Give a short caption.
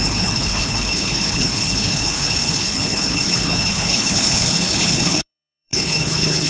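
Outdoor ambience: a steady high-pitched insect drone.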